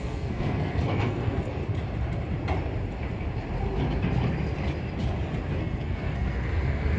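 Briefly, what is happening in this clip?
Empty freight wagons of a TasRail train rolling past, with a steady rumble and clatter of wheels on rail.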